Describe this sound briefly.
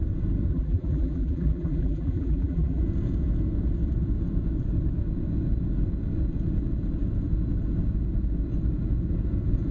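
Cabin noise of a Boeing 737-800/900 heard from a window seat beside its CFM56-7B engine as the jet moves along the runway. It is a loud, steady, heavy rumble with a faint high whine held at an even pitch.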